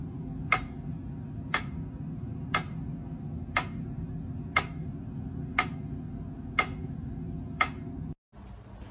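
Mechanical pyramid metronome ticking at a steady beat of about one tick a second, nine ticks, stopping abruptly near the end.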